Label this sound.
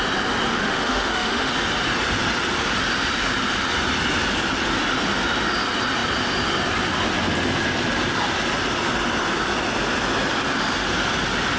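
train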